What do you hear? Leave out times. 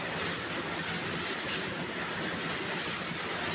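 Goods train running through a station at speed: a steady loud rumble of freight wagon wheels on the rails with fast clickety-clack over the rail joints.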